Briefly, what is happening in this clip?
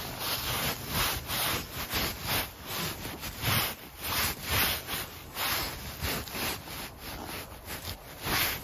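Irregular rustling and rubbing in many short bursts as gloved hands work through moss and grass, picking mushrooms.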